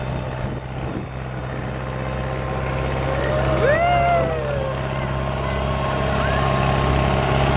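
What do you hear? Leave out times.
Farm tractor engine running steadily as the tractor drives along.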